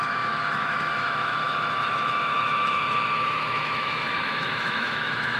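Model Amtrak F40 and P40 diesel locomotives running by with a passenger train: a steady hum with a high whine over it and faint, evenly spaced light clicks.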